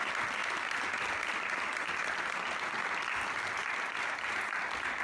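A crowd applauding: a steady patter of many hands clapping, with some sharper single claps standing out.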